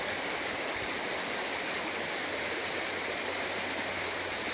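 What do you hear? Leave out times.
A shallow river running steadily over stones, a constant rush of water.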